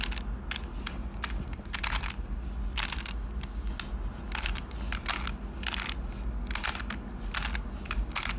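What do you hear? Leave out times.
A plastic 3x3 Rubik's cube being turned by hand, its layers clicking and clacking in quick, irregular snaps. The same corner-insertion sequence is being repeated over and over until the corner piece drops into place.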